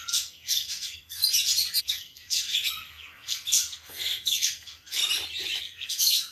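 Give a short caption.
Close-up eating sounds of curry laksa noodles: many short slurps and chews in quick runs, with brief pauses between them.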